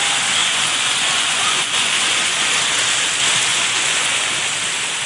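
Steady, loud rush of water that begins to fade near the end.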